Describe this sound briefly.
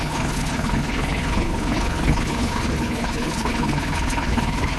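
Tractor diesel engine running steadily, its pitch wavering slightly.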